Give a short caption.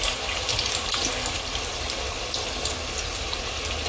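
Griwech (Algerian honey pastries) deep-frying in hot oil: a steady sizzle with scattered crackles throughout.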